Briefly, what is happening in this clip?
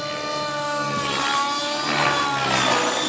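Radio-controlled model helicopter flying, its motor and rotor giving a steady pitched whine.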